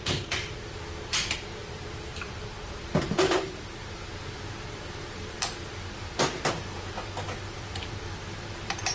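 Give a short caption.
Light metal clicks and clinks from hand tools and parts working on a dirt-bike rear shock absorber being taken apart.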